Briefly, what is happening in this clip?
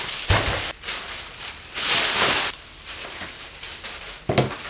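Plastic shopping bags rustling and crinkling as items are taken out and unpacked onto a desk, with louder bursts of rustling and a few light knocks as things are set down.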